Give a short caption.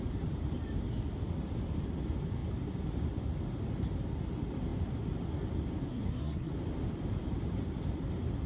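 Airbus A320 jet engines running steadily at low power while the airliner taxis, heard inside the cabin as an even, deep rumble and rush.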